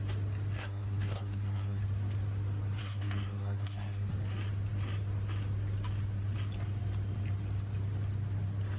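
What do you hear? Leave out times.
A loud steady low hum runs throughout, with a steady high-pitched whine above it. Scattered small clicks and smacks of eating by hand come through on top.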